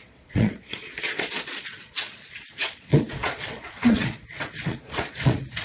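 Plastic-gloved hands rolling a rope of yeast dough back and forth on an oiled tabletop: a run of soft, uneven rubbing strokes.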